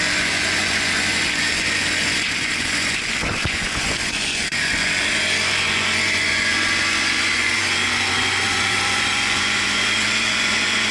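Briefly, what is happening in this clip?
Quad bike engine running under way.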